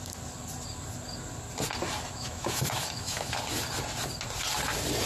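A cardboard product box handled on a table: a couple of light knocks about two seconds in, one sharper tap near the middle, and a scraping rustle near the end.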